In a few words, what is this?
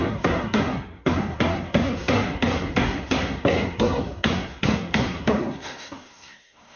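hammer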